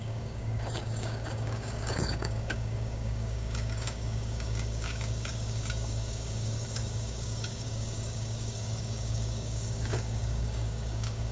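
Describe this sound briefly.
Hex-head roofing screws clinking against a welded wire mesh grid and one another as they are set into its squares by hand: scattered, irregular metallic clicks over a steady low hum.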